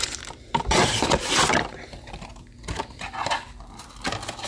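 Foil-wrapped Panini Illusions basketball card packs crinkling and tapping as they are handled and set down in piles on a table. A cluster of rustles comes about a second in, then a few fainter ones.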